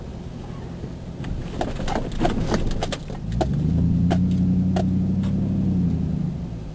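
Chevy Silverado pickup truck driving on snowy roads, its engine and road noise rumbling steadily, with scattered sharp clicks. About halfway through, a louder engine note swells up, holds for about three seconds and then fades.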